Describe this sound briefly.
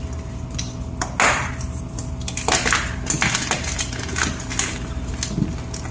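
Freshly made plain powder blocks being crushed by hand: irregular crisp crunches and crumbling crackles, with a few louder snaps as pieces break.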